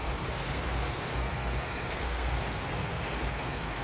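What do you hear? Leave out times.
Steady rain falling on trees and roofs, an even hiss.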